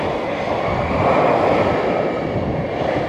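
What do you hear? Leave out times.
Twin rear-mounted turbofan engines of a Bombardier CRJ-200 regional jet running as it rolls past on the runway.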